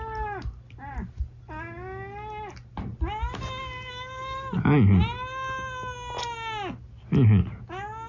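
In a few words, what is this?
cat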